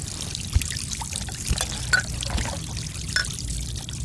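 Tap water running into a kitchen sink as dishes are washed, with a few light clinks of crockery.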